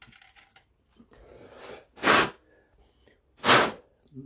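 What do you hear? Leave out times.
Small metal parts and hand tools clicking, tapping and scraping against each other and the wooden rifle stock while a peep sight is fitted.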